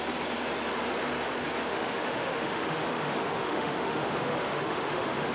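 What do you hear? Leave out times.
Bangladesh Railway broad-gauge intercity passenger coaches rolling past a station platform: a loud, steady rumble of wheels on rail with a low, even hum underneath.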